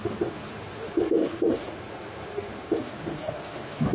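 Marker pen writing on a whiteboard: a string of short, faint strokes as the letters are formed.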